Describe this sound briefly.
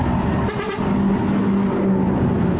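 Heavy diesel trucks driving past close by, their engines droning low.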